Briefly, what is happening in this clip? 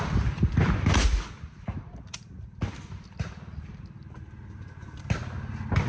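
Shotguns firing at sporting clays.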